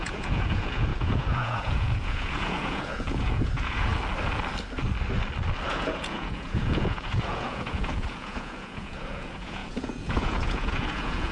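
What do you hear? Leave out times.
Mountain bike rolling fast down a frozen gravel trail: wind buffets the microphone in a heavy, uneven rumble over constant tyre noise, with frequent knocks and rattles as the bike hits bumps.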